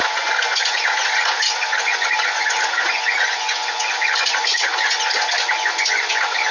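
Scattered light clicks, knocks and scraping as the shop floor is mopped among the chairs and tables, over a faint steady hum.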